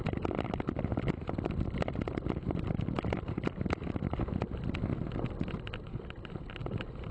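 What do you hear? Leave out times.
Mountain bike rolling over a loose gravel dirt track: a dense crunch and rattle of stones under the tyres and the shaking bike, with wind rumble on the microphone.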